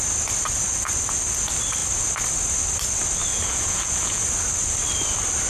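Steady high-pitched drone of insects, with light, crisp clicks every half second or so as a knife cuts into a pickle.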